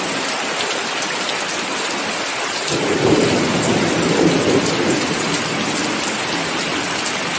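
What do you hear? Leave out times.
Heavy rain falling steadily, with thunder rumbling in about five slow rolls.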